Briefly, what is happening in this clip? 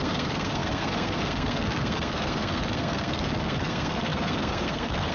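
Helicopter in flight heard from inside the cabin: loud, steady rotor and turbine engine noise.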